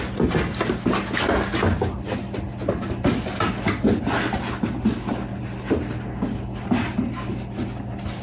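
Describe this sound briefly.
Irregular soft rustles and light taps of a young retriever moving and sniffing among cardboard scent boxes on carpet, over a steady low hum.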